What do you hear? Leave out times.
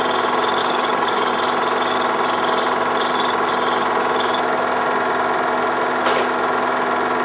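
Film projector running: a steady mechanical whirr of its motor and film transport.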